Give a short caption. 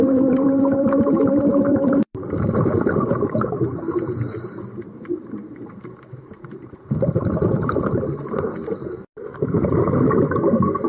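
Scuba diver breathing through a regulator, heard underwater.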